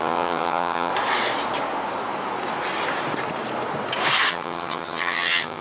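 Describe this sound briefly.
Hinged wooden tortilla press and its plastic sheet being worked by hand on masa dough: steady rubbing and rustling.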